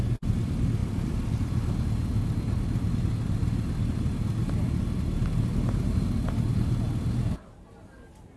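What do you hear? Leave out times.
Street traffic: motorcycle and car engines running with a steady low rumble.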